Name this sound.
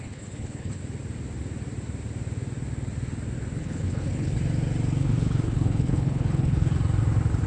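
motor vehicle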